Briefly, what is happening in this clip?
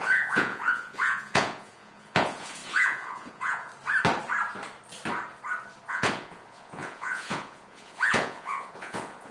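Border collie barking and yipping excitedly in short clusters, over the repeated sharp bounces of a basketball being dribbled on a concrete garage floor.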